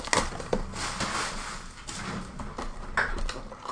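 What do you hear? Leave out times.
Cardboard blaster box of Upper Deck hockey cards being handled and torn open.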